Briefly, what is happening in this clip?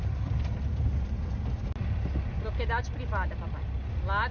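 Motorhome built on an Agrale truck chassis, heard from inside the cab while driving: a steady low engine and road rumble.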